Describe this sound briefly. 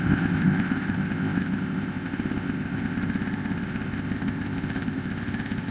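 Single-cylinder diesel engines of two-wheel walking tractors running steadily under load while working through deep mud.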